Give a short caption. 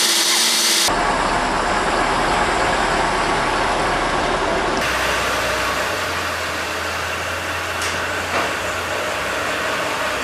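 Car engine running at low revs as the car creeps slowly forward, with a few faint clicks.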